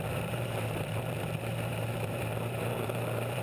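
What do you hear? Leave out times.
Racing hydroplane's engine running hard and steady at speed.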